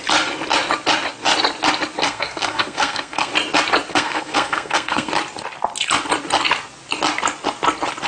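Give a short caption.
Close-miked chewing of a mouthful of grilled saury with rice: a dense run of wet mouth clicks and smacks that goes on with brief pauses.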